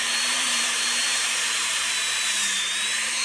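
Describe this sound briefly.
Handheld rotary tool running steadily with a high whine, its Scotch-Brite abrasive wheel polishing small brass clock parts.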